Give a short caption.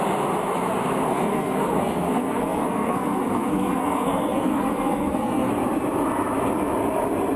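Steady jet engine noise from a formation of Canadair CT-114 Tutor jets passing overhead.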